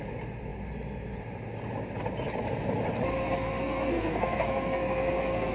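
Small bulldozer's diesel engine running steadily. A thin whine drops out briefly and comes back about three seconds in, as the engine gets slightly louder.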